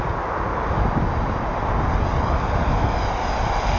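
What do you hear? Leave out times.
Art-Tech P-51 Mustang RC foam warbird flying overhead.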